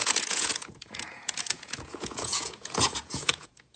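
Thin plastic bag crinkling as it is handled, giving way after about a second to scattered light taps and rustles of cardboard packaging, with one sharper knock about three seconds in.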